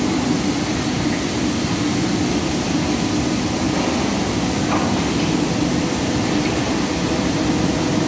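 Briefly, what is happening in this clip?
Palm oil mill machinery running, with a conveyor carrying fresh fruit bunches into a large steel drum: a loud, steady industrial drone with a low hum and a few faint steady tones.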